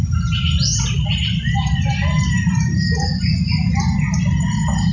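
Birds chirping in the background: scattered short calls and two quick rising whistles, about half a second in and near the end, over a steady low rumble.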